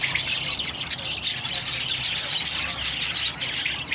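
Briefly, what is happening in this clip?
Dense, unbroken chorus of many caged small birds, canaries among them, chirping and twittering all at once.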